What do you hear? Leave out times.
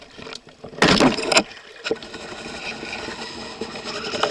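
Underwater sound in shallow sea water.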